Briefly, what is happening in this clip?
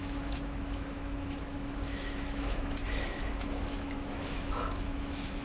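A person eating rice and chicken curry by hand: fingers squishing and mixing the wet rice on a steel plate, with chewing and many short wet clicks of lips and mouth. A steady low hum runs underneath.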